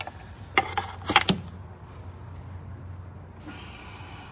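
A few sharp metallic clinks in the first second and a half, hand tools and manifold studs and nuts knocking against metal, over a steady low hum; a short rushing noise near the end.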